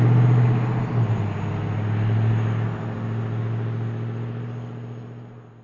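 A vehicle's engine and road noise, a steady low hum that gradually fades out to silence near the end.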